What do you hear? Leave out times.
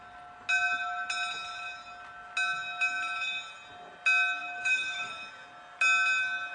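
The bell of Sandy River & Rangeley Lakes No. 6, a two-foot gauge steam locomotive, ringing as the train moves. It gives about fifteen strokes at an uneven pace, each one ringing on and fading before the next.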